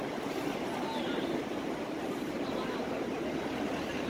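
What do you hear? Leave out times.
A train running on an elevated railway line overhead.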